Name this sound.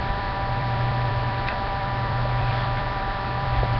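electrical hum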